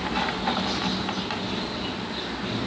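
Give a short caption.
A few light clicks of a metal spoon against a glass jar holding honey-soaked dry fruits.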